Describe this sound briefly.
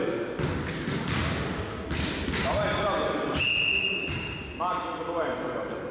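Indoor volleyball play in a reverberant gym: players' voices calling out.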